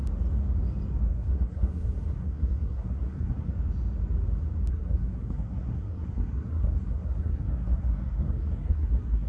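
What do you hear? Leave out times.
Steady low rumble of the KM Lawit passenger ship's engines droning through the ship on board.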